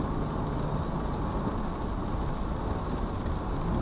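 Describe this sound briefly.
Steady, loud in-cabin drive noise of a car on a wet road: engine and tyres running.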